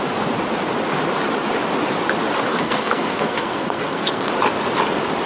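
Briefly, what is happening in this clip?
Hot oil sizzling and crackling in a wok over a steady hiss, with scattered sharp pops.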